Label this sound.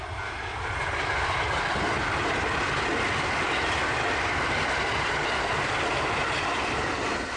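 train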